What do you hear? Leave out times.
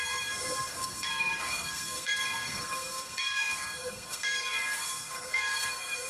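Bell of the steam locomotive Pere Marquette 1225, a 2-8-4 Berkshire, ringing in steady, evenly spaced strokes as the engine moves, over the hiss of escaping steam.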